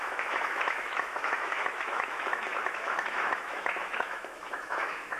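Audience applauding: many hands clapping together at a steady level, which thins and dies away near the end.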